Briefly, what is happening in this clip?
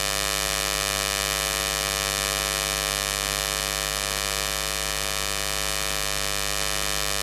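Steady electrical hum and buzz, rich in overtones and unchanging: electrical noise from inverter-powered lighting.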